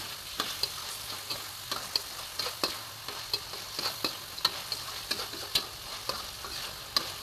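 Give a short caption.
Frog meat frying and sizzling in oil in a metal wok, with a steady hiss. A metal spatula scrapes and clinks against the wok many times at irregular intervals as it stirs.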